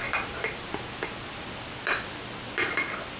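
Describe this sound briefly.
Metal spoon clinking against a glass coffee cup while stirring: about a dozen light clinks at uneven intervals.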